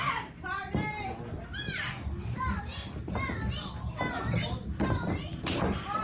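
Children's voices yelling from a crowd, high and excited, with a sharp smack about half a second in and a louder one near the end.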